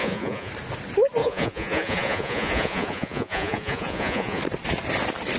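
Water rushing down an open water slide, with wind on the microphone, as a rider slides down feet first. A few knocks, and a short high-pitched sound about a second in.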